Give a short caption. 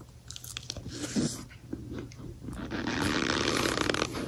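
A spoon scooping and pressing into loose cornstarch powder, making a soft crunching.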